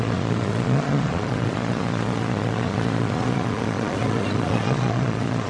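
A fire engine's engine runs steadily, driving its water pump to supply the hoses, as an even low drone.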